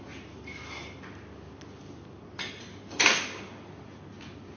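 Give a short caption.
A few short scrapes and clicks of a utility knife and vinyl flooring being worked by hand on the floor.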